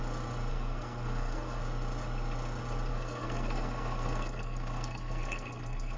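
Drill press running with a drill bit cutting into a casting in an interrupted cut, a steady motor hum under the grinding of the cut. From a little past halfway a high squeak repeats several times a second, which the machinist puts down to the bit meeting a hard spot in the casting.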